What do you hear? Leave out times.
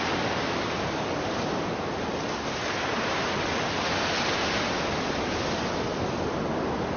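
Waves washing onto a beach.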